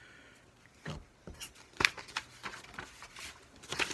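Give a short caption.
Paper rustling and crackling as sheets are handled, in irregular bursts of sharp crackles and scrapes.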